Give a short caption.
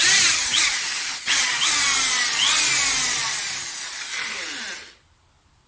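Corded electric drill spinning a small grinding bit against wood, its motor whine dipping and recovering in pitch as the bit bites into a knot.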